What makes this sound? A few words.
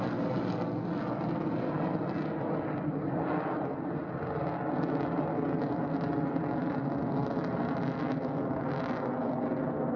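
jet aircraft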